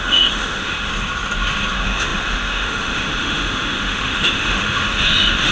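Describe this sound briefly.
Motorcycle riding through traffic, heard from on board: a steady rush of engine and wind noise.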